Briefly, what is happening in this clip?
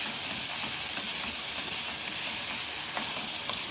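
Mutton and spice masala sizzling in hot oil in a nonstick karahi, stirred with a spatula that now and then scrapes lightly against the pan. The tomato puree's water has cooked off, so the meat and masala are frying in the oil.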